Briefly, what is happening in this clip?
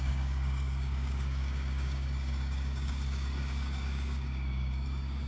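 Sidewalk tractor's engine running steadily under load as its front-mounted snowblower throws snow.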